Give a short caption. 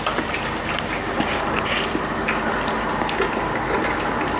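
Cat eating from a steel bowl: a scatter of small wet clicks and smacks from chewing and licking, with light taps on the metal.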